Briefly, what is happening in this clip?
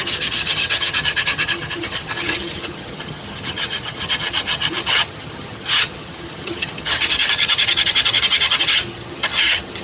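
Small hand tin snips being handled on a wooden bench.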